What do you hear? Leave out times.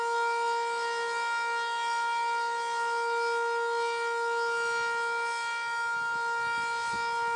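8-port GCS Model 5 outdoor warning siren sounding a steady tone during a test. Its pitch holds constant while its loudness swells and dips slightly.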